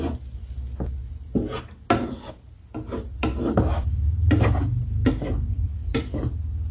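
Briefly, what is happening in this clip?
Sardines and tomatoes in sauce sizzling steadily in a frying pan.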